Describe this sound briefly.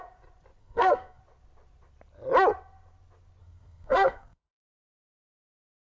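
Rottweiler barking: three runs of six short, single barks.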